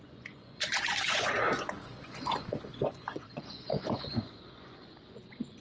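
A short burst of water splashing lasting about a second, followed by a few scattered light knocks and clicks.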